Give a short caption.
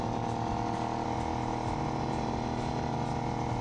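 Air compressor feeding a pneumatic nail gun, its motor running steadily at an even pitch.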